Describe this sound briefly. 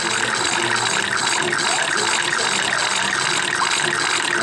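Running, splashing water: a steady crackling hiss.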